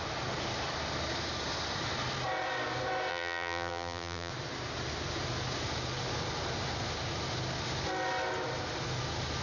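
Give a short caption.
CSX diesel freight locomotive sounding its multi-note air horn in a long series of blasts as it approaches, over the steady low rumble of the train.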